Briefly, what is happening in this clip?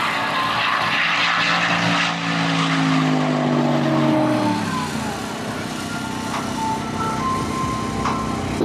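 Race cars launching and accelerating hard at full throttle, the turbocharged C5 Corvette's V8 among them: engine pitch climbs and dips again and again as they shift up through the gears.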